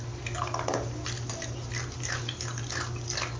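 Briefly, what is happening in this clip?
A small dog chewing an ice cube: irregular crisp crunches and clicks, over a steady low hum.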